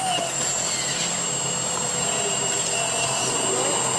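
Hydraulic pump of a radio-controlled Komatsu PC360 excavator running, a steady machine hum with a thin high whine on top, as the upper body slews round.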